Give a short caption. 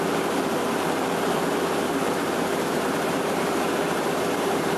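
Frick 00 circular sawmill running idle between cuts: the blade and its drive spin freely with a steady, unchanging hum and no wood in the cut.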